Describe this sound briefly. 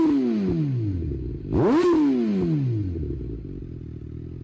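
Suzuki GSX-S1000's inline-four engine revved through an Arrow Pro Race titanium exhaust.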